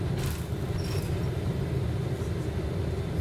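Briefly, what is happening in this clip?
Bus engine and road noise heard from inside the passenger cabin: a steady low drone.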